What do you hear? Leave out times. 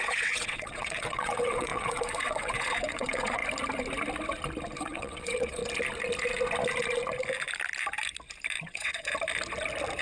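Water gurgling and sloshing, heard underwater in a swimming pool, muffled and uneven in level.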